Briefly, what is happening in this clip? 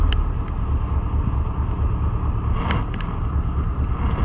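A boat's engine running steadily, a continuous low rumble with a few sharp knocks and clicks over it.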